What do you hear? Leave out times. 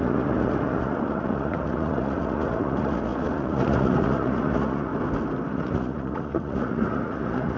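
Triumph TR7 engine pulling steadily in gear, heard from inside the cabin.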